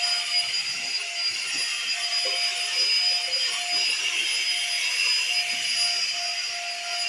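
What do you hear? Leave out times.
Corded stick vacuum cleaner running steadily, a high motor whine over a rushing hiss as it cleans sofa upholstery and carpet.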